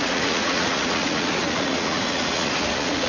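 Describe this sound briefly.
Autorack freight cars rolling past close by: a steady, loud noise of steel wheels running on the rails.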